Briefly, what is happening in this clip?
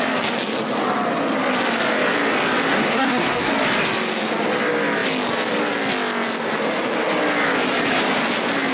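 A pack of NASCAR stock cars racing past close by, their V8 engines loud and continuous, each engine note dropping in pitch as a car goes by, one after another.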